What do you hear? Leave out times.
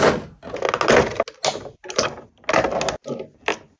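A quick, irregular run of sharp clicks and clatters with short rustling stretches, the sound of small objects being handled.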